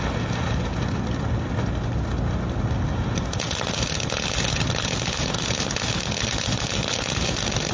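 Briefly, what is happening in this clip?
Consumer ground fountain firework spraying sparks.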